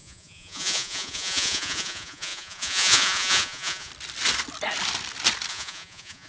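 Thin plastic bag crinkling as it is handled and held open, starting under a second in, loudest about three seconds in, then thinning to scattered crackles.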